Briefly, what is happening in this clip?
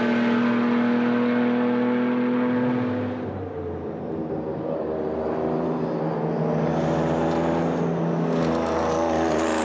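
Venturi 400 Trophy's PRV 3.0-litre twin-turbo V6 race engine running.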